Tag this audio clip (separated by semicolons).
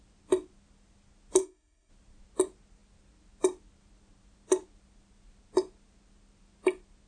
bathroom; drip; drop; faucet; sink; water